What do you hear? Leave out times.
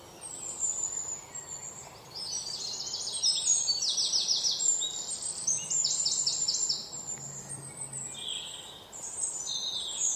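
Songbirds chirping and singing.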